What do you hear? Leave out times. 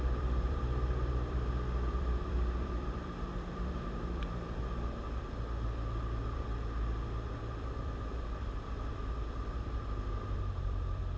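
Cessna 172's piston engine and propeller droning steadily on approach to land.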